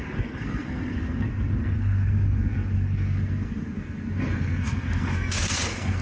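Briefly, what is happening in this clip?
A steady low engine hum with rumble, like a motor running nearby.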